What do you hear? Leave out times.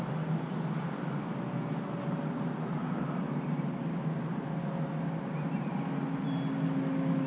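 Electric RC model biplane flying, its brushless motor and 13x8 propeller giving a steady drone with a faint tone that drifts in pitch as the plane moves about the sky.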